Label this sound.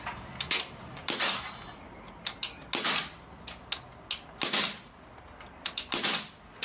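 air rifle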